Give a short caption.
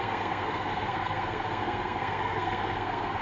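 Fire engine idling with a steady hum.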